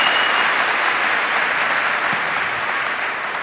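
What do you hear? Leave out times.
A large audience applauding.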